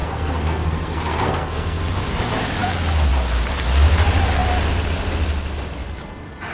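Heavy six-wheeled army trucks driving on a dirt road: a deep engine rumble with road noise that swells as they pass, loudest about four seconds in, then fades. One sharp click near the end.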